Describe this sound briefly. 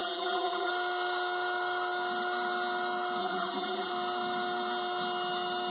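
Small brushed DC motor driving a mini plastic propeller at constant speed: a steady electric whine mixed with an even rushing noise.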